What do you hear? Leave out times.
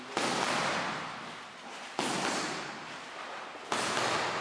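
Boxing gloves smacking into focus mitts in quick combinations.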